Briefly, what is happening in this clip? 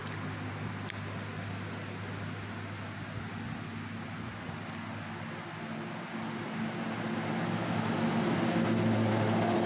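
Two side-by-side UTVs drive past one after another. Each engine swells as it approaches and fades as it goes by, its pitch dropping slightly as it passes.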